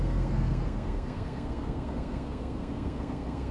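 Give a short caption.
Steady engine and road noise inside a moving van's cabin, a low, even rumble.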